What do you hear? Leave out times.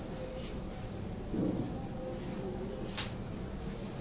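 A cricket trilling steadily in a high, finely pulsing tone.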